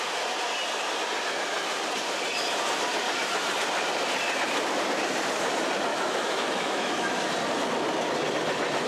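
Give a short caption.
A long freight train's cars rolling past, steel wheels running on the rails in a loud, steady rolling noise.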